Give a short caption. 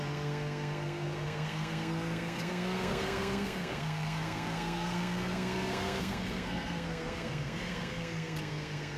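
Porsche 956's twin-turbocharged flat-six racing engine heard from inside the cockpit at racing speed. Its pitch climbs and drops again and again as the car accelerates and slows for corners.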